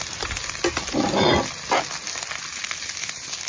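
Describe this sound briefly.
Broccoli and carrots sizzling in a cast-iron pot, with a metal slotted spoon scraping and clinking against the pot as they are stirred.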